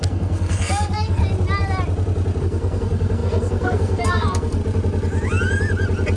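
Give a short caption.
Side-by-side utility vehicle's engine idling with a steady, even low pulse, its level unchanging.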